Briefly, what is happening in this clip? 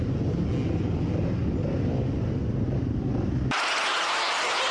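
Many enduro dirt-bike engines running together in a start queue, a dense, rough low rumble.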